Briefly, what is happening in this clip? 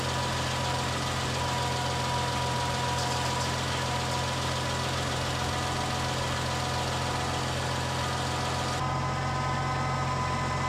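Oliver 1650 tractor engine idling steadily.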